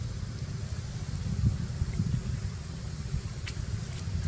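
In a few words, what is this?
insects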